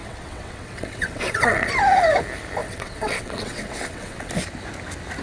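A Scottish Terrier puppy gives one whimper of about a second, starting about one and a half seconds in, its pitch wavering and sliding downward. Faint scattered clicks come before and after it.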